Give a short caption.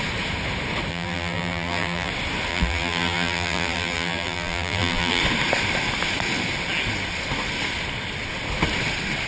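Hobie Cat catamaran hulls running through choppy water, a steady rush and splash of water with wind. A single sharp knock.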